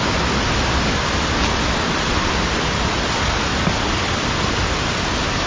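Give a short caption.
Steady rushing of a mountain stream, an even wash of water noise.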